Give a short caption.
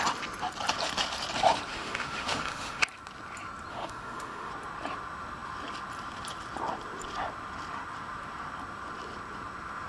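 Two dogs playing together, with scuffling paws and dog sounds coming in irregular bursts, over a steady faint high hum.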